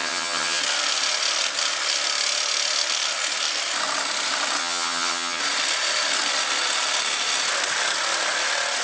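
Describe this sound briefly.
A few sharp knocks.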